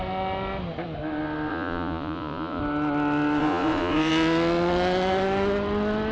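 Single-cylinder Honda XR 250 Tornado motorcycle engine under way. The pitch dips at a gear shift about half a second in, then climbs steadily as the bike accelerates, with wind and road rush.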